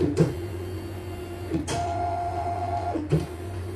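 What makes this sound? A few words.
embroidery machine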